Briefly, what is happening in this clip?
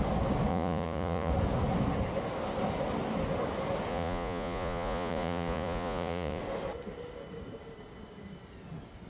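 ÖBB Cityjet (Siemens Desiro ML) electric multiple unit running past the platform, its wheels rushing on the rails under a steady electric motor whine.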